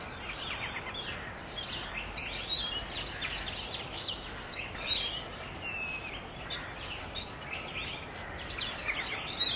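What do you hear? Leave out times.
Wild birds chirping over steady outdoor background noise, in two spells of many quick, swooping high calls.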